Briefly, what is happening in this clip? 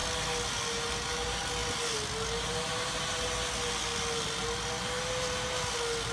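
High-speed rotary power tool running steadily with a strong hiss, its pitch sagging slightly now and then under load, used to clean around the brake caliper's banjo bolt so a socket will fit over it.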